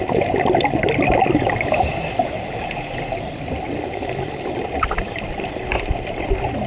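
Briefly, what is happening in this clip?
Underwater scuba breathing through a regulator.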